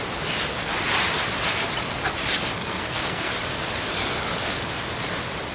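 Steady outdoor background noise with a few faint rustles, about one and two and a half seconds in.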